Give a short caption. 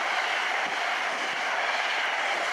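Amtrak passenger train passing close by at speed: a loud, steady rush of wheels on rail with a high screech.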